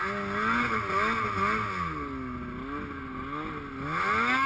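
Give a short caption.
Snowmobile engine revving up and down constantly as the sled is ridden through deep powder, heard from the rider's helmet.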